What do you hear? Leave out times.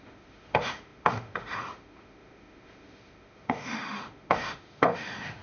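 Kitchen knife blade scraping chopped garlic across a wooden cutting board.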